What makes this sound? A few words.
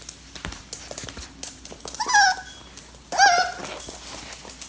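puppy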